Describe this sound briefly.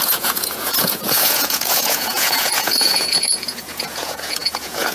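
Handling noise from small cosplay items and their box.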